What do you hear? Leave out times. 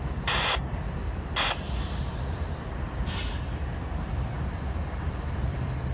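Norfolk Southern diesel locomotives idling with a steady low rumble.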